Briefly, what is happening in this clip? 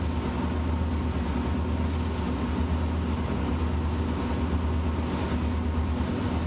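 Tugboat's diesel engine running steadily under way.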